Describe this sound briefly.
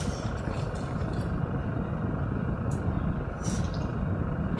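Light knocks and clicks from a metal-framed elevated dog cot being set down on carpet and a dog getting onto its fabric bed, over a steady low background hum.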